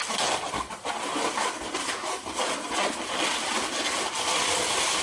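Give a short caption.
Inflated 350 latex modelling balloon being squeezed and twisted by hand into pinch twists: steady rubbing and creaking of the latex, with a few sharp squeaks.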